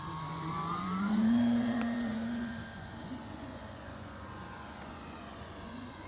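Radio-controlled Pitts biplane model's motor and propeller droning in flight. The pitch rises about a second in as the throttle opens and the plane pulls up, is loudest for a moment, then fades as it climbs away.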